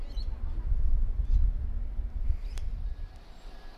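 Outdoor street ambience: a low, uneven rumble with a few faint high chirps in the first half second.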